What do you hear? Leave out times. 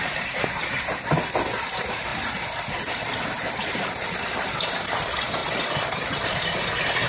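Steady gushing and splashing of water pouring off the paddles of a turning wooden backshot waterwheel into the tailrace below.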